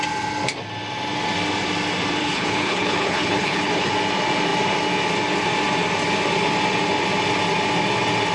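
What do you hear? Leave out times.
Metal lathe running under power on a thread-cutting pass, its geared drive and leadscrew giving a steady whine.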